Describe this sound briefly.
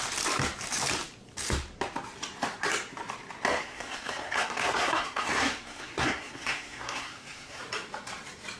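Foil-wrapped trading card packs and cardboard boxes being handled on a table: a busy run of rustling and sharp wrapper noise, with many light knocks as packs are pulled from the boxes and set down in stacks.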